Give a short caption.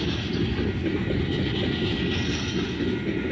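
Freight train gondola cars rolling past.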